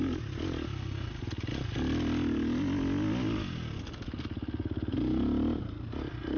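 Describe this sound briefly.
Dirt bike engine being ridden along a rough single-track trail, revving up and dropping back over and over as the throttle is opened and closed through the turns, with occasional knocks from the bike over bumps.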